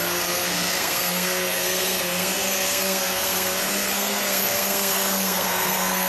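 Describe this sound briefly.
Ford 9600 tractor's turbocharged six-cylinder diesel running flat out under load as it pulls the sled, a loud, steady engine note.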